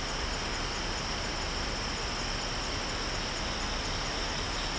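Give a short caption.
Steady outdoor insect chorus, crickets trilling continuously at a few constant high pitches over a low background hiss.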